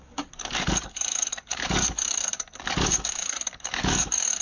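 A 49cc two-stroke mini dirt bike engine being pull-started over and over, four pulls about a second apart. The recoil starter whirs and rattles as the engine turns over without catching, a failure to start that the owner puts down to a worn-out spark plug.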